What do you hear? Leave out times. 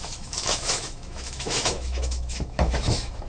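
Hands opening a sealed trading-card box and handling a foil card pack.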